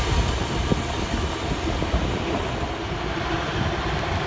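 Intermodal container freight train's wagons rolling away along the track, a low wheel rumble that fades as the end of the train recedes.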